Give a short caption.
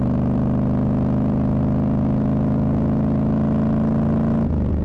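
Triumph Scrambler 1200 XC's parallel-twin engine running under way, its note rising slowly as the bike accelerates.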